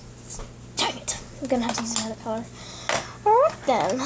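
A girl's voice making short unworded sounds, with a few sharp clicks, over a steady low hum.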